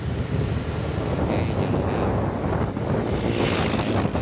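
Wind buffeting the microphone of a moving motorcycle, over the steady rumble of its engine and the road. A hiss swells briefly a little after three seconds in.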